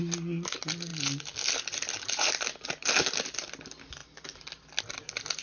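Foil wrapper of a Topps Chrome baseball card pack crinkling and tearing as it is opened by hand: a dense, crackling rustle that starts about a second in.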